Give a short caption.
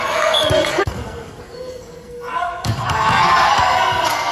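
Volleyball rally in a large sports hall: players shouting calls to each other, with repeated short thuds of the ball being struck.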